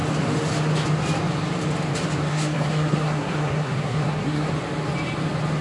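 A steady, loud mechanical hum with a constant low drone, and a few faint clicks in the first couple of seconds.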